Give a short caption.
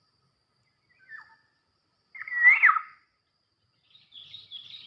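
Black-naped oriole calling.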